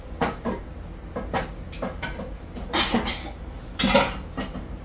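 Metal cooking pot clanking as it is set down and shifted on a gas stove's grate, several knocks with the loudest about two and a half and three and a half seconds in. Near the end comes a quick run of clicks from the gas burner's igniter being lit.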